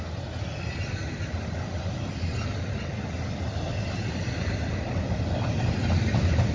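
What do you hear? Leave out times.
Double-stack intermodal container well cars rolling past.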